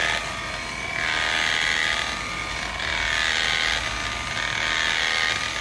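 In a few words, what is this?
sheep shears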